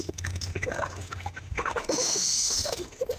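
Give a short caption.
Shallow river water splashing and sloshing in repeated short bursts as someone wades through it.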